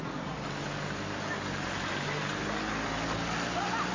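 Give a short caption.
A vehicle engine running steadily at low revs, with people's voices in the background.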